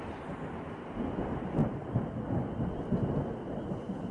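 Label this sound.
thunder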